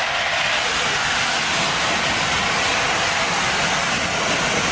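Steam hissing steadily from LNER A4 Pacific locomotive No. 60007, a loud, even rush with no exhaust beats.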